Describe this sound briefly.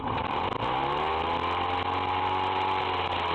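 Motostandard Super U6's 200 cc two-stroke engine starting for the first time.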